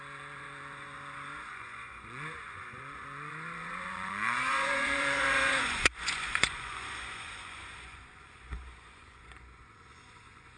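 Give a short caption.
Polaris RMK snowmobile engine running under throttle.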